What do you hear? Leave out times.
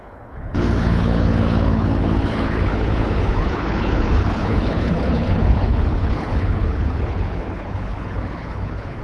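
Road traffic noise.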